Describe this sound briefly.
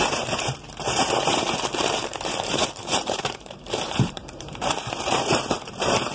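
Thin clear plastic packaging crinkling in irregular bursts with brief pauses as it is handled and pulled open.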